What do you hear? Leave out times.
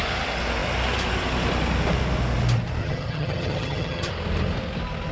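Diesel box truck drives slowly down a dirt driveway and past close by, its engine running low and steady over tyre noise on the dirt.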